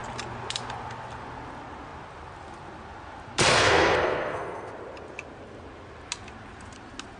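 A single black-powder gunshot about three and a half seconds in from a short-barrelled percussion canoe gun, a smoothbore loaded with 65 grains of FFG powder and a bare .690 round ball; the report is very loud and dies away over about a second. A few light clicks come before it.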